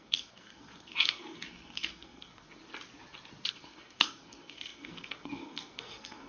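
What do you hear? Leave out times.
Close-up eating sounds: a spoon clicking and scraping irregularly on a plate, with chewing and mouth noises from eating catfish head in pepper soup.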